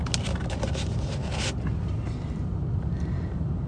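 Handling noise from a paper coffee cup being turned in the hand: a cluster of small clicks and rustles in the first second and a half, then only a steady low car-cabin hum.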